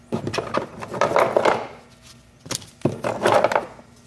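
A pile of old cardboard tree air fresheners being handled and shuffled by hand, rustling and clicking in two short bursts.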